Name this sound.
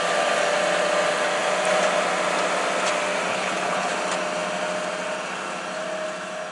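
tractor engine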